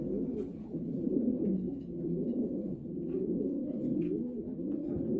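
Several racing pigeons cooing at once, their low, rolling coos overlapping without a break.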